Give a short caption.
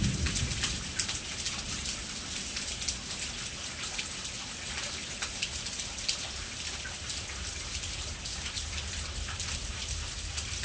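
Thunderstorm: steady rain hiss throughout.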